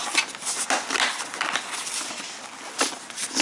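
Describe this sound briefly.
Fabric rear liner of a snowmobile helmet being pushed and worked into the hard plastic shell by hand: continuous rustling and scuffing broken by many short, sharp clicks and scrapes.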